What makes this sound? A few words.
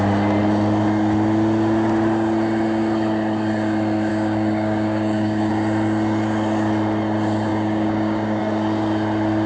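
leaf blower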